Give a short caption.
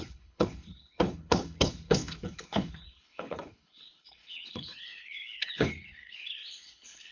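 Hand-tool woodworking.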